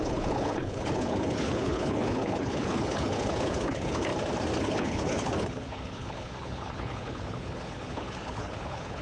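OO gauge model of an LNER Sentinel steam shunter running along the track: the steady whir of its small motor and wheels rolling on the rails, with a few light clicks. The sound drops noticeably about five and a half seconds in.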